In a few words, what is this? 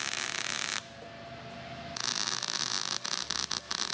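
welder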